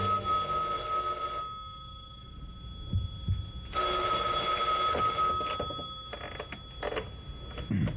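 Desk telephone bell ringing twice, each ring about two seconds long with a pause between. Near the end the handset is lifted from its cradle with clicks and a knock.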